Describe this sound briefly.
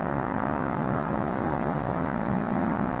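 Steady distant hum of town traffic heard from a hilltop.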